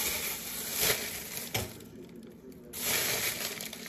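Steady hiss of cooking on the stovetop, dropping away briefly a little over one and a half seconds in, with a couple of light knocks.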